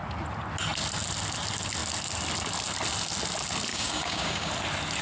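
German Shepherd dog with her head in a bucket of water, lapping and splashing, with a few sharp clicks about a second in.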